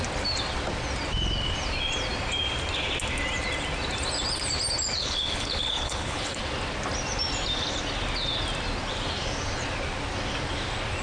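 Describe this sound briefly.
Small songbirds chirping and twittering at a garden bird feeder.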